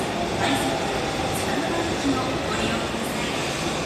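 Steady rumble of a subway train echoing through the underground station, with a voice speaking over it.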